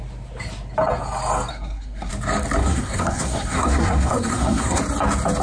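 Wooden pestle grinding and pressing chopped parsley in a ceramic suribachi mortar. There is a single knock about a second in, then uneven scraping and thudding strokes against the grooved bowl from about two seconds on.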